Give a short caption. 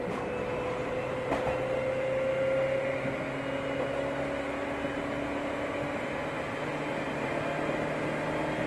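Seibu 2000 series field-chopper-controlled electric multiple unit (motor car KuMoHa 2465) pulling away and accelerating, heard from inside the car. Its traction motor and gear whine rises steadily in pitch over the rumble of the wheels.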